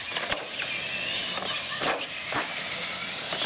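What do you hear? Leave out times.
Radio-controlled monster trucks racing over a ramp track, their motors whining up and down in pitch with the rush of tyres on concrete, broken by several sharp knocks as the trucks hit ramps and land.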